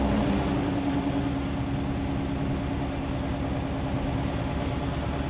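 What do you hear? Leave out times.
Cold start of a Chevy 2500 HD's 6.6 L L8T gas V8.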